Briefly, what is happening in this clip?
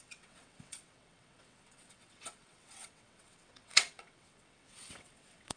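Metal clicks, knocks and light scraping as an old electric iron's metal body and cover are handled, lifted and turned.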